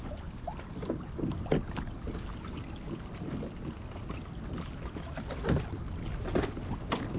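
Wind buffeting the microphone and water lapping at a kayak's hull, with a few short knocks scattered through.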